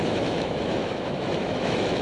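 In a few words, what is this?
wind noise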